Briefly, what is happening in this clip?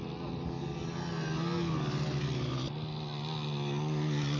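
Motorcycle engines revving hard as the bikes ride up loose sand, the engine note rising and falling.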